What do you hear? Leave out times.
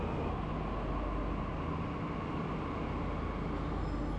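Delhi Metro train pulling into and standing at a station platform: a steady, loud rumble with a faint whine running through it.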